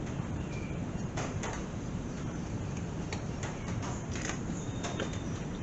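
Scattered light clicks and taps of small metal carburetor parts and tools being handled while the carburetor's gummed-up passages and jets are cleaned out, busiest from about one and a half seconds in.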